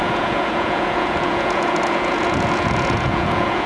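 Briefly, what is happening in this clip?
Electric trains moving through a station, with a steady electric whine of several held tones over running noise.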